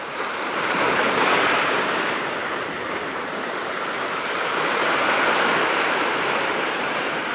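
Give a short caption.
Ocean surf breaking and washing over a rocky shore.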